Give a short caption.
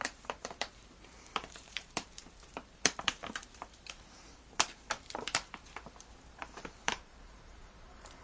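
Large plastic and foil supplement bags crinkling as they are handled and lifted out of a cardboard box: irregular sharp crackles with softer rustling between them.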